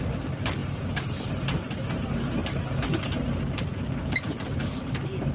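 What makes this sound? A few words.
boat engine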